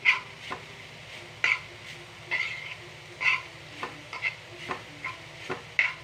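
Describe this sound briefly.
A spoon stirring grated coconut roasting in a pan with a little oil.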